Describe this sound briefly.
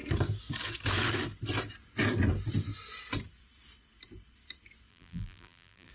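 Handling noise as an angle grinder is fitted into a welded steel stand on a chipboard base.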